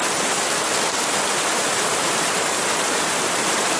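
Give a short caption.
Steady rain falling, an even hiss that does not change, with faint scattered drop patter.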